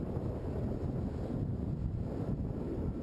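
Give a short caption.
Wind buffeting the microphone of a camera on a moving bicycle: a steady, loud, low rumble.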